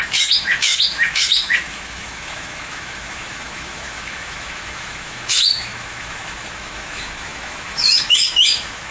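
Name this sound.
bird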